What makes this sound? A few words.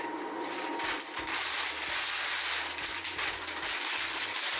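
parchment paper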